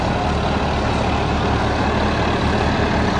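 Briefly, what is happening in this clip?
Swaraj 963 FE tractor's diesel engine running steadily under load in fourth low gear, working a Jaswant super seeder through a burnt stubble field, the seeder's rotor churning the soil beneath the engine's drone.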